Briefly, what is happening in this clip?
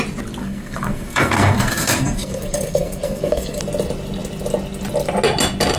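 Kitchen crockery and a metal bowl clinking and knocking several times.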